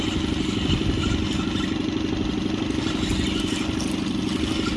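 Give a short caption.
Boat's outboard motor running steadily while the boat is under way.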